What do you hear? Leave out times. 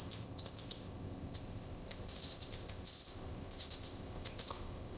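Tropical forest ambience: a steady high-pitched insect hum.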